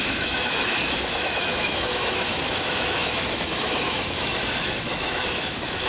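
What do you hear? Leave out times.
Intermodal freight cars carrying trailers and containers rolling past at speed close by: a loud, steady rumble of steel wheels running over the rails.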